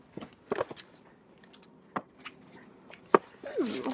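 Boxed toys in cardboard and plastic packaging being handled and shifted on a store shelf: several sharp clicks and knocks, the loudest a little over three seconds in, then a short spoken "ooh" near the end.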